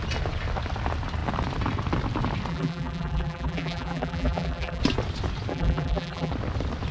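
Steady rain falling on grass and open water, with many scattered drop ticks over a constant low rumble.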